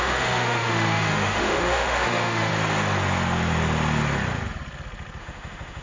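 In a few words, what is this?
scooter engine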